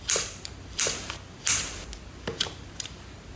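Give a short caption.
Sharp plastic clicks and snaps from toy lipstick tubes being handled and opened, about a dozen in all, in two clusters with a short scraping rustle between them.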